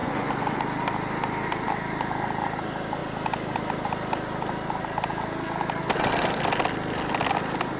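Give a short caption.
A small engine runs steadily under a rough ride, with clattering knocks and scrapes now and then.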